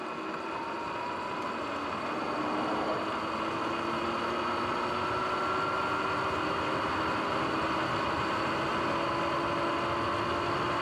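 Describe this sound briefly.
Sur-Ron X electric dirt bike riding along, its motor and drivetrain whining in several tones that rise and fall with speed over wind and tyre noise; the whine includes the bike's noisy bearings.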